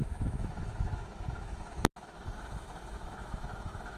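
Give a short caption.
Diesel locomotive engine running as the loco moves along the track, with wind buffeting the microphone in irregular low gusts.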